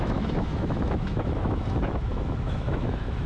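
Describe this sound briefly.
Steady heavy wind rumble on a bike-mounted camera's microphone as a road bicycle rides at racing speed.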